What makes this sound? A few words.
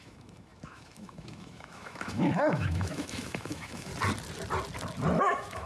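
dog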